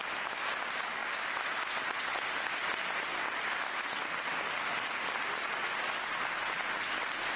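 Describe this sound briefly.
A congregation applauding: many people clapping together, steady and loud without letting up.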